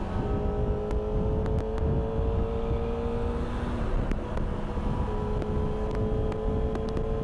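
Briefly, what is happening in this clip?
Kawasaki ZX-25R's 250 cc inline-four running through its stock exhaust while riding: the engine note climbs slowly in pitch and falls back several times as the throttle is rolled off and gears change, over a steady rush of wind and road noise.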